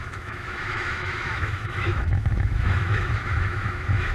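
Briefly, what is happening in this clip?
Skis sliding and scraping over firm snow, a steady hiss that swells and fades with the turns, under heavy wind buffeting on the action camera's microphone.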